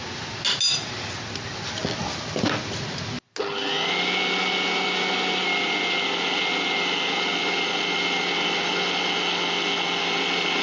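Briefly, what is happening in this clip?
Indian mixer grinder (mixie) running with its steel jar, grinding sugar and chocolate powder fine.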